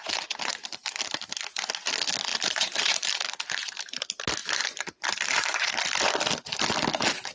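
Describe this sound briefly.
Foil wrapper of a 2022 Panini Capstone baseball card pack being torn open and crinkled by hand.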